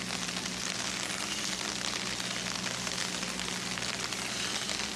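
Steady rain falling, an even hiss made of many small drop ticks, over a steady low hum.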